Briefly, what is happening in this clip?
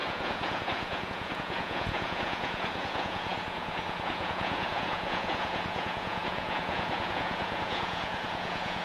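Conrail diesel locomotives working a freight train past, engines running with the steady rumble of wheels on rail.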